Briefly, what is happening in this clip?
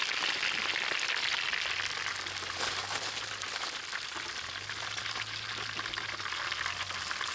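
Chicken legs deep-frying in hot oil in a wok.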